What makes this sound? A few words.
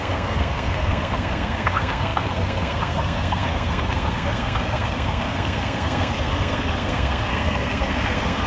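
waterfall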